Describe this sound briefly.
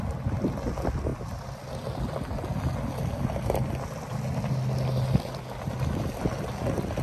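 Wind rumbling and buffeting on the microphone, uneven in strength, over a low steady hum.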